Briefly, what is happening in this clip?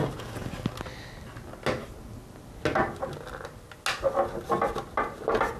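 Scattered sharp plastic clicks and short scrapes as a flat-blade screwdriver pries the locking tabs of the trim loose from a Whirlpool refrigerator's plastic dispenser shield, working down the tabs one by one.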